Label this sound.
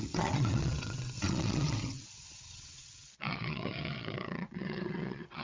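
big cat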